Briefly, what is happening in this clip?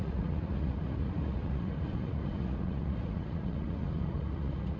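Steady road noise of a car travelling at highway speed: a low rumble of tyres and engine.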